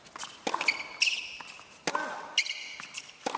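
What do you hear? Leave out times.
Tennis rallies on an indoor hard court: repeated sharp impacts of the ball off racket strings and bouncing on the court, with short high squeaks of shoes on the court surface, over several points.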